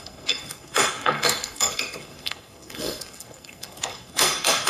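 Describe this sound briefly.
Spoons and chopsticks clinking and scraping against ceramic bowls as people eat: scattered sharp, ringing clinks.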